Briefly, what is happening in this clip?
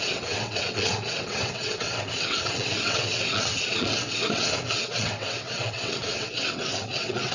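Steel knife blade being sharpened on a wet fine whetstone: rapid, even back-and-forth strokes of scraping grit against steel, starting suddenly and going on steadily.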